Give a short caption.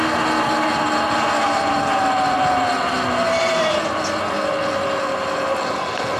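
Sur-Ron electric dirt bike's motor and drive whining while riding, several pitches rising and falling together with speed over tyre and wind noise.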